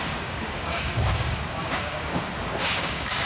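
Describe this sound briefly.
Inline hockey play.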